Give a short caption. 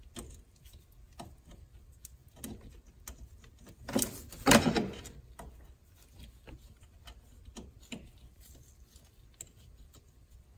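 Small metal parts clicking and clinking as a bolt is worked by hand into the front knuckle and brake caliper of an ATV.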